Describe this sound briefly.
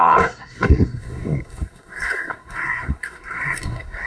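Water buffalo lowing.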